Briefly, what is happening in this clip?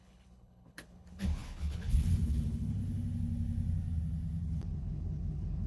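A 1957 Chevy truck's LS3 V8 being started: a few clicks.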